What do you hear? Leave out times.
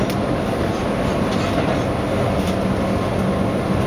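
Keihan limited express train running, heard from inside the cab: a steady rumble of wheels on rails.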